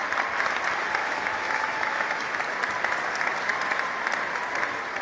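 Large audience applauding: dense, steady clapping that tapers off slowly.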